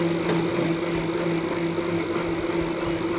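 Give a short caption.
Vitamix blender motor running steadily, puréeing a mushroom, onion and milk soup until smooth.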